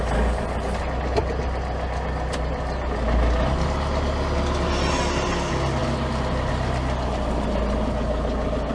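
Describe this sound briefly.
Manitou telehandler's diesel engine running steadily, heard from inside its cab.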